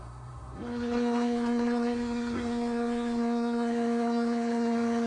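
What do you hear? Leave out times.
ParkZone T-28 electric RC plane's motor and propeller, heard from a camera taped to its canopy.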